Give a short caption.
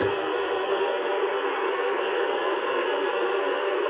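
Steady hiss of FM static from amateur radio transceivers tuned to the ISS repeater downlink near 437.800 MHz: an open channel with no station coming through.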